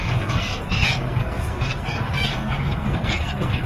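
Several short bird calls, crow-like caws, spaced out over about four seconds above a low steady rumble.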